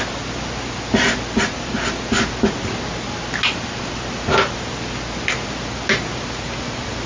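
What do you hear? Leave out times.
Felt-tip marker scratching on paper in a series of short strokes as a curve is drawn, faint.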